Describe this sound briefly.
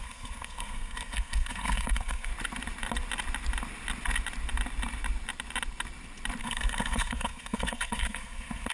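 Mountain bike rattling and clattering over rough, bumpy ground at speed, with a dense run of irregular knocks and clicks from the bike over a steady low rumble.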